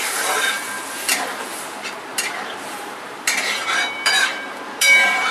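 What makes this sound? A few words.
stirring pan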